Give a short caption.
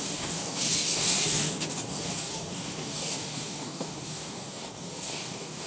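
A vehicle driving slowly across a gravel car park.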